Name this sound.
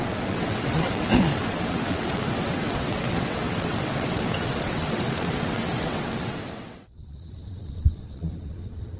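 sizzling pan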